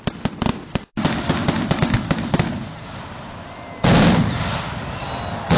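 Fireworks display: a quick string of sharp crackles from firecracker-type effects, then two heavy booms from aerial shells, about three and a half seconds in and again near the end.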